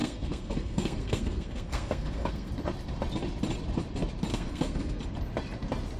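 Freight train of tank cars rolling past close by: a steady rumble of steel wheels on the rails, with frequent clicks and clacks as the wheels pass over rail joints.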